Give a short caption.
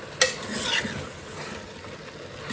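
Chopped mixed vegetables frying in a pot with a steady sizzle while a steel spoon stirs them, scraping and clinking against the pot.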